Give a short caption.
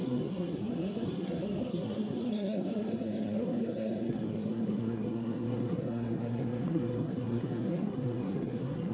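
McDonnell Douglas MD-80's two rear-mounted Pratt & Whitney JT8D turbofans spooling up to takeoff thrust, heard inside the passenger cabin.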